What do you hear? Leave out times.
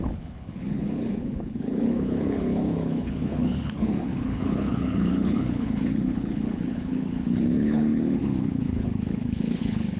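Small two-wheeler engines running and revving while riding, pitch rising as the throttle opens.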